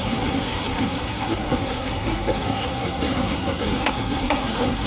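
Narrow-gauge train running along the line: a steady rumble and clatter of wheels on the track, with two sharp clacks in quick succession near the end.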